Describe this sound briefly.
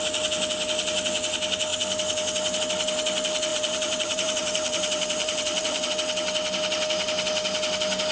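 Straight parting tool cutting a groove into the side grain of a spinning bowl blank on a wood lathe under steady, consistent pressure: an even cutting noise over a steady tone from the running lathe.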